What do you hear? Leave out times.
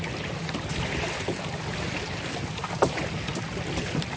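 Small boat's long-tail outboard motor running steadily as the boat cruises, with water splashing against the hull and wind on the microphone.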